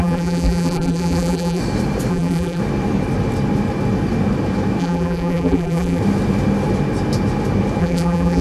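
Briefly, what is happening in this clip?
Steady cabin hum inside a 200 series Shinkansen car standing at a station, with its onboard equipment running as a low rumble and a few constant tones.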